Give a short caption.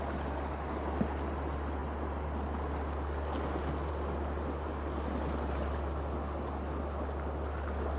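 Shallow river running over a gravel riffle: a steady rushing of water.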